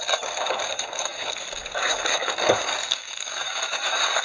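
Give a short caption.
Clear plastic shrink-wrap being peeled and pulled off a cardboard box, crackling and crinkling.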